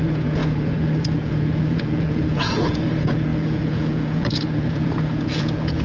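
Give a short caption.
Scattered metallic clicks and knocks of a wrench working the 12 mm belt tensioner bolt, over a steady low hum.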